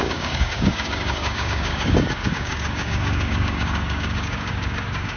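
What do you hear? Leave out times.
Electric RC scale helicopter (Synergy E5 with MD500 body) on the ground.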